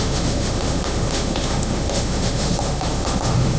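Writing on a board: irregular small taps and scratches as symbols are written out, over faint room noise.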